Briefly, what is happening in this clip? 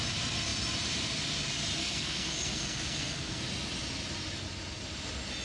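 Mixed freight train cars rolling past close by: a steady rumble of steel wheels on rail, with clicking over the rail joints and occasional high wheel squeal.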